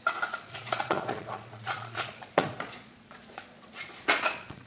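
Foam darts being pressed one by one into a plastic Nerf dart clip: a run of light plastic clicks and taps, the sharpest about halfway through and again near the end.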